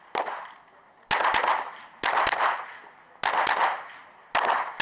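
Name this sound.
pistol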